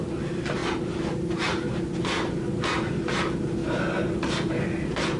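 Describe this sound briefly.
Fists in pink hand wraps punching against a man's open palms in a quick, irregular series of sharp slaps, often as one-two pairs. A steady low hum runs underneath.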